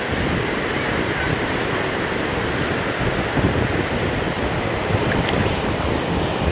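Wind buffeting the microphone over shallow, rippling lake water, with a steady high-pitched hiss underneath.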